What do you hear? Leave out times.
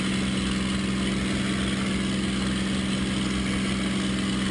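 P-51 Mustang's V12 piston engine and propeller droning steadily in cruise flight, heard from inside the cockpit.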